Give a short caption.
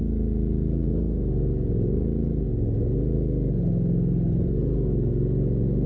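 Side-by-side UTV engine at low revs, its pitch rising and falling as the machine crawls over rocks.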